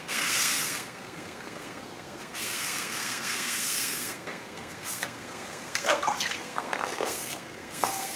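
Wet sanding a car bumper's fresh paint by hand with 2000-grit paper on a sanding block: a couple of long hissing strokes over the wet surface, then lighter, scattered wet rubbing near the end.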